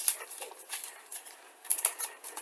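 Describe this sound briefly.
Paper rustling and crinkling as a model kit's decal sheet and its thin tissue cover sheet are handled.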